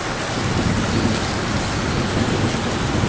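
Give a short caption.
Steady rain falling.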